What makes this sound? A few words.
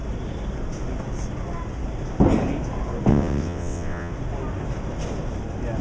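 bowling pins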